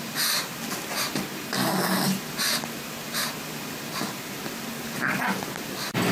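Mostly near silence with a few faint, short breathy and scuffling noises from a small long-haired dog and a cat play-fighting on a couch. Near the end a louder steady hiss sets in suddenly.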